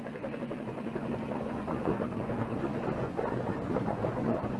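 Steady whirring drone of an aircraft engine, with a constant low hum under it, growing slightly louder about two seconds in.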